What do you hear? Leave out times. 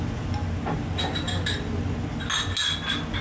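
Light kitchenware clinks and knocks.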